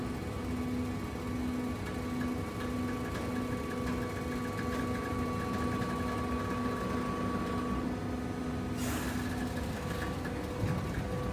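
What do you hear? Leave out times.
Horizontal hydraulic baler's electric motor and pump running, a steady hum with a pulsing low tone.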